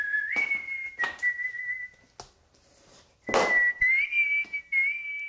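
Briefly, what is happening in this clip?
A man whistling a slow tune in long held notes that step upward.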